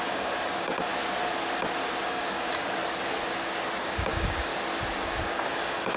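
Computer mouse clicking a few times over faint room hiss: a double click about a second in, single clicks near two seconds and just past four seconds, and another double click near the end.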